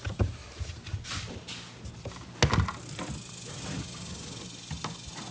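Handling noise in a car trunk: a scatter of knocks, taps and rubs as things are shifted about, the loudest knock nearly two and a half seconds in.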